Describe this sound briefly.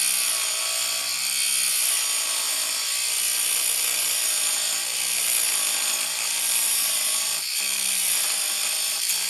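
Handheld power tool running, its motor pitch wavering up and down as it works.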